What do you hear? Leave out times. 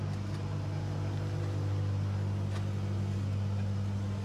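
Construction machine's engine running steadily at a constant low pitch, with a few faint knocks over it.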